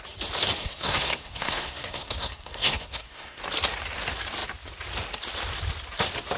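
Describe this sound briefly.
Cut leafy branches and dry palm-leaf thatch rustling and crackling in irregular bursts as they are handled and spread out by hand.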